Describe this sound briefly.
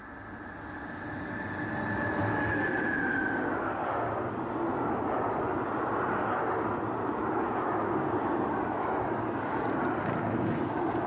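Electric freight train, a BB 27000 locomotive hauling autoroute-ferroviaire wagons loaded with lorry trailers, passing at speed.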